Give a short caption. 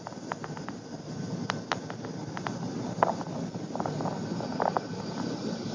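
Steady distant engine rumble outdoors.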